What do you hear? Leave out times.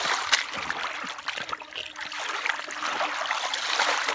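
Muddy water sloshing and splashing as a plastic basket is scooped through shallow mud, with water and mud pouring and dripping off it.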